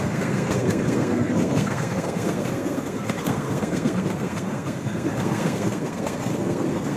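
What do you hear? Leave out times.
Cambodian bamboo train (norry) travelling along its rail track: a steady running noise with the clacking of its wheels on the rails.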